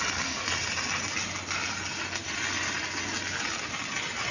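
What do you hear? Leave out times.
Stick (shielded metal arc) welding arc from an inverter welder, crackling and sizzling steadily as the electrode burns along a steel plate.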